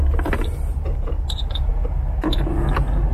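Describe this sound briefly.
Small plastic wiring-harness connectors clicking and rattling as they are handled and swapped. It is a scatter of light clicks.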